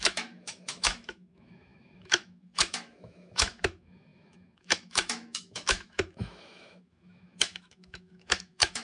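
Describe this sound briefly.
Bolt of a CZ 452 bolt-action .22 rifle being worked over and over, a string of sharp metallic clicks and clacks in small clusters as it chambers and ejects .22 LR snap caps from a five-round magazine; it feeds them without a stoppage. A faint steady hum runs underneath.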